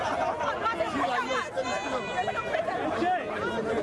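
Many people talking over one another at once: loud, dense crowd chatter with overlapping voices.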